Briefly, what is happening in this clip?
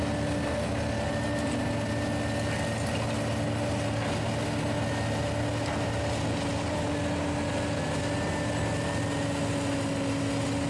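John Deere 450D tracked excavator's diesel engine running steadily under working load, with the hydraulics whining at a few slightly wavering pitches. Occasional knocks and clatter come from demolition debris as the bucket digs into the pile.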